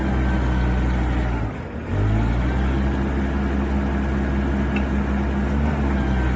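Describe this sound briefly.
Diesel forklift's Mitsubishi engine idling.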